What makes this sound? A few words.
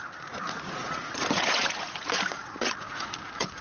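ice chopping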